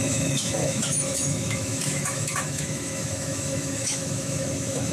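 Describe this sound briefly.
Egg noodles stir-frying in a steel wok over a strong flame: steady sizzling, with a metal ladle scraping and clinking against the wok over a steady hum.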